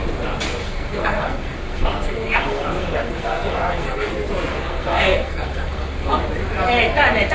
Traffic Sound, Noon break, Convenience Store, Workers break